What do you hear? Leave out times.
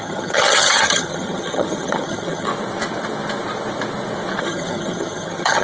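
Cat feeder clattering.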